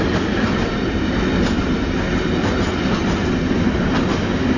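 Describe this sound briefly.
An electric-hauled intermodal freight train of container wagons passes at speed.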